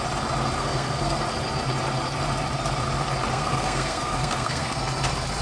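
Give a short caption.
Breville BCG-6500XL conical burr coffee grinder running.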